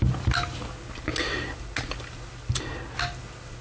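Trigger of a Kaiweets KTI-W02 thermal imager being pressed repeatedly, about five sharp plastic clicks spaced half a second to a second apart, switching its LED floodlight and laser pointer on and off. The lights engage only on maybe every other press.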